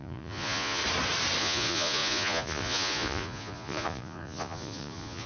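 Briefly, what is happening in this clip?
Cardboard speaker carton handled and turned around.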